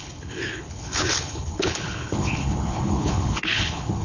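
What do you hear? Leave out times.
Duku chandong parang chopping wood.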